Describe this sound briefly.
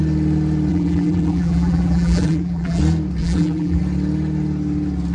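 Off-road vehicle engine running at low revs, a steady hum whose pitch drifts up and down a little.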